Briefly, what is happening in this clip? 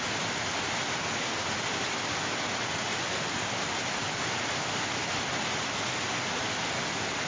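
Large waterfall: a steady, even rush of falling water with a strong hiss.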